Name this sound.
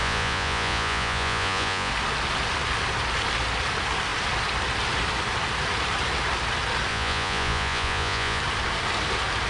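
fountain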